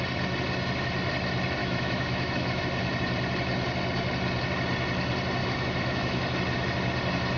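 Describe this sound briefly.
Diesel engine of a CFR LDE2100 (060-DA) diesel-electric locomotive, a Sulzer unit, running at idle with a steady low drone.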